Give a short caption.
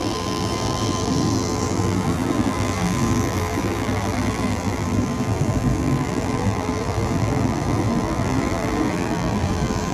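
Helicopter running on the ground with its rotor turning, giving a steady engine and rotor hum with a faint high whine.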